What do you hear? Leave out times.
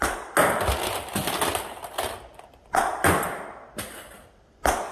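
Solo table tennis backhand practice.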